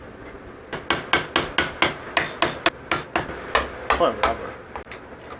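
Rapid hammer blows on metal, about four a second, struck against the aluminium lower unit of a Johnson 40 hp outboard. They come in one run starting about half a second in, with a few spaced taps after it. The blows are an attempt to drive apart a part of the gearcase that is stuck.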